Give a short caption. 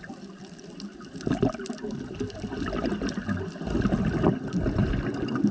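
Scuba regulator breathing underwater.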